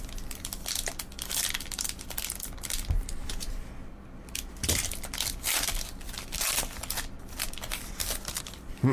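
Foil trading-card pack torn open by hand, its wrapper crinkling in a run of short, crisp crackles.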